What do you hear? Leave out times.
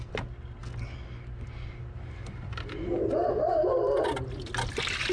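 Engine coolant pouring and trickling from the coolant reservoir hose area.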